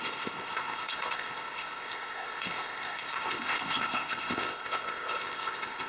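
Scattered knocks and clatter of utensils and dishes at a kitchen counter and stovetop, with a brief high wavering squeal just after the start.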